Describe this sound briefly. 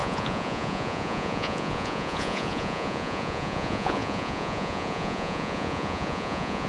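Steady rush of flowing river water.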